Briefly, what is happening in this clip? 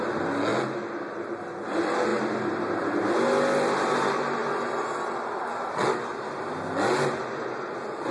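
Monster truck's supercharged V8 engine revving up and down again and again through a freestyle run, heard across a stadium.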